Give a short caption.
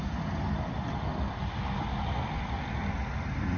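Steady low rumble of road traffic and vehicles, with no distinct engine note standing out.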